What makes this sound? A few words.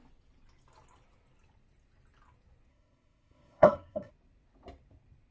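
pouring water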